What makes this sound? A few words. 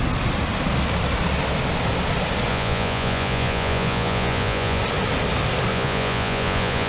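waterfall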